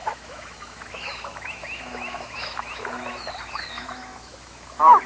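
Marsh ambience: small birds chirping and twittering in scattered short calls, with one louder call about four and a half seconds in.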